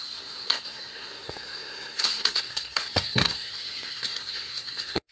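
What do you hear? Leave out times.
Battery-powered plastic toy trains running on plastic track: the rapid clicking whir of the small motor and gears, with scattered sharper clacks.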